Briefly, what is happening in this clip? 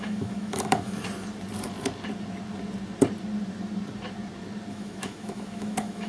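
Small, irregular metallic clicks of a hook pick working the pins of a Kwikset pin-tumbler door lock held under a tension wrench.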